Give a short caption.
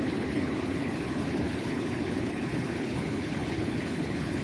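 PKP Intercity passenger train crossing a steel truss railway bridge.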